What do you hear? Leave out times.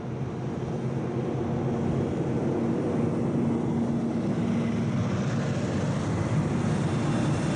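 Heavy diesel truck and trailer approaching and driving past close by.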